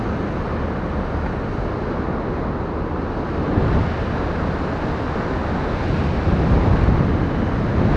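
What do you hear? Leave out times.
Wind buffeting the built-in microphone of a moving action camera, mixed with road and vehicle noise.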